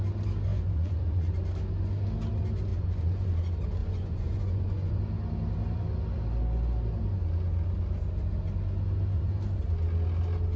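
Scania OmniCity N230UD double-decker bus's five-cylinder diesel engine heard from inside the lower deck, driving away and picking up speed: a heavy steady drone whose pitch rises and drops back a few times as it changes up through the gears.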